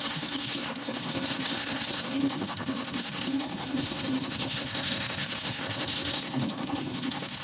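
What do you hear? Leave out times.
Abrasive paper, wet with WD-40, rubbed back and forth along the steel blade of a vise-clamped screwdriver: a steady scratchy hiss.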